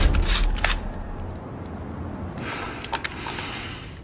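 A low boom dies away, with several sharp mechanical clicks during it, then a short rustling noise with a couple more clicks about three seconds in.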